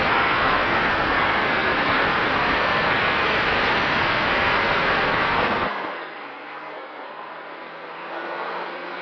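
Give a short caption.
Radio-controlled Cessna 188 model airplane in flight, heard from its onboard camera: the motor and propeller give a steady hum over wind noise, with a few sharp clicks.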